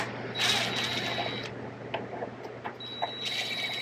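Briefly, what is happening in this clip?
Cordless drill-driver on its lowest speed setting whirring in short runs as it backs Phillips screws out of a track saw's dust shroud.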